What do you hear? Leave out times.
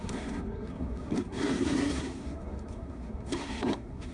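Plastic snow shovel scraping through wet, slushy snow on pavement, with several sharp knocks of the blade striking the ground between the scraping strokes.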